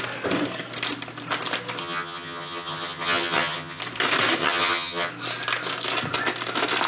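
Plastic cheese wrapper crinkling and crackling in quick irregular clicks as hands struggle to pull it open, busiest about three and a half to four and a half seconds in.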